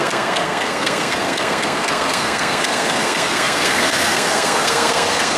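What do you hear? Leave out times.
A train running on the track.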